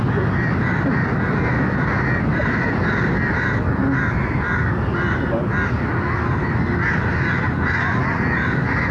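Crows cawing over and over, harsh short calls coming in clusters of several a second, over steady low background noise.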